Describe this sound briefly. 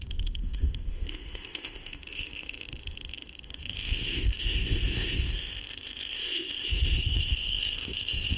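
A spinning reel being cranked to retrieve a lure, its rotor and gears giving a fine, fast-ticking high whir that stops briefly and starts again. Gusts of wind buffet the microphone in uneven low rumbles throughout.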